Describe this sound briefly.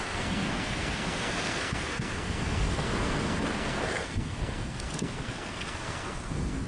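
Volcanic eruption of Anak Krakatau heard with wind on the microphone: a loud, deep rushing noise that swells and fades in surges, with a few sharp cracks.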